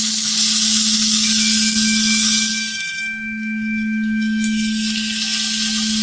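Crystal singing bowl sounding a steady low tone that slowly swells and fades, under the even hiss of a bamboo rain stick pouring. The hiss stops briefly about three seconds in as the rain stick is turned over, then starts again, and two thin higher ringing tones sound for a few seconds in the middle.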